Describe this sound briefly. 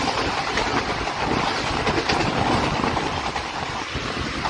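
Indian Railways ICF passenger coach running along the track, heard from on board: a steady rush of wheel-on-rail rumble and wind with scattered knocks from the rails.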